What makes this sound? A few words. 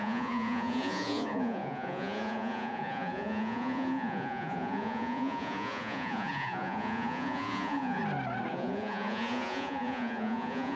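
car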